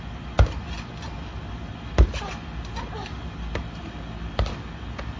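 Sharp smacks of a tetherball being hit: two loud ones in the first half and a softer one later.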